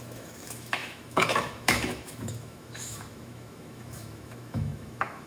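Paper cut-outs being handled and set down on a wooden tabletop: a handful of short rustles and light taps, a cluster about a second in and another near the end, over a faint low hum.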